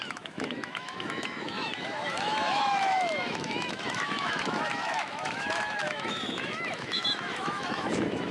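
Several voices calling and shouting across an open soccer field during play, overlapping one another in short calls, from the teenage girls' teams and people on the sidelines.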